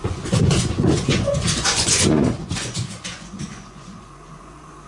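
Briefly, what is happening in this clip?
A house cat galloping across a wooden floor in play.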